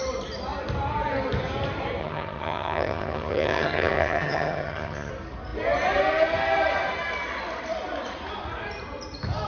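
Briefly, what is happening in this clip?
Basketball game in a large gym: a ball bouncing repeatedly on the court, under voices calling out from players and spectators.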